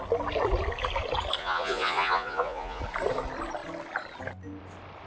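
Water splashing as a hooked fish thrashes at the surface while it is drawn to the landing net. About four seconds in it cuts suddenly to a quieter, steady wash of river water.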